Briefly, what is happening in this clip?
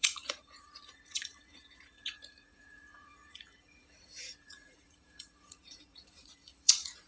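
A person eating: soft chewing and crunching.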